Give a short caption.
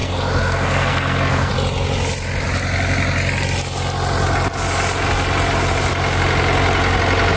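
International B275 diesel tractor engine idling steadily.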